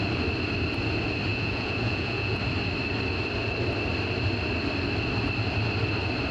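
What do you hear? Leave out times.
F-15J Eagle fighters' Pratt & Whitney F100 turbofan engines running at taxi idle: a steady, piercing high-pitched whine made of two held tones over a continuous jet rumble.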